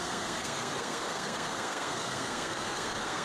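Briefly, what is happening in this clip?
Steady hiss of wind and rain in the trees during a hurricane's approach, with a few faint ticks.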